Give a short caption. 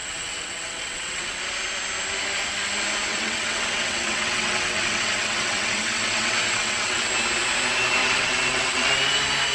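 Electric motors and propellers of the SweptBack, a home-built MultiWii multirotor copter, running in flight: a steady whirring buzz with a high whine that wavers up and down in pitch.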